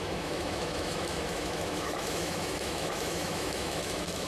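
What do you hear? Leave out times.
Pan-roasted potatoes and onions sizzling steadily in a hot sauté pan.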